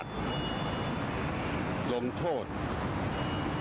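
Steady road-traffic noise outdoors, loud and even, under a man's short bursts of speech into reporters' microphones.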